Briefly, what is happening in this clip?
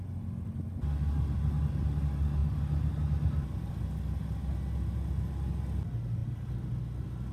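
A motor vehicle engine running steadily, its pitch shifting in a few steps.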